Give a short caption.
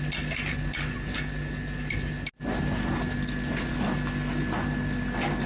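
Metal spoon clinking and scraping against a ceramic bowl while stirring tomato paste into liquid: a string of light, irregular clinks.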